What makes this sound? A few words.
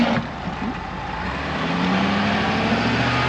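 vehicle engine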